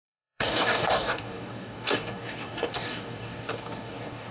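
Home sewing machine stitching for under a second after half a second of dead silence, then stopping. About five scattered sharp clicks and knocks follow, the loudest two early on, as the 3D-printed plastic pleat rack and fabric are handled at the machine.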